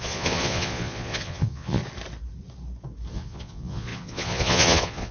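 Rustling and crackling close to the microphone in two stretches, the second shorter and louder, over a faint low hum.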